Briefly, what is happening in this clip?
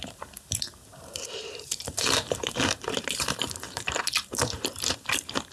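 Close-miked chewing of thin-sliced bone-in damselfish sashimi, the tough little bones crunching and crackling between the teeth in a dense run of crisp clicks.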